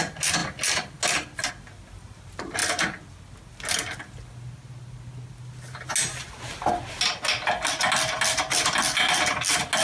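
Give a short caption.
Socket ratchet wrench clicking in quick runs as the muffler flange bolts are tightened down onto the exhaust manifold.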